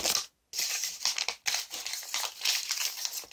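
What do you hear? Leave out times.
Origami paper rustling and crinkling as it is folded and creased by hand, in quick irregular bursts with a few brief pauses.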